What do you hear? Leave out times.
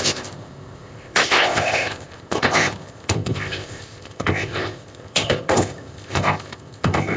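Coal fire crackling and popping.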